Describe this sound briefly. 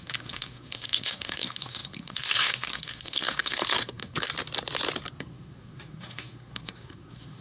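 Foil wrapper of a 2020 Topps Gypsy Queen baseball card pack being torn open and crinkled.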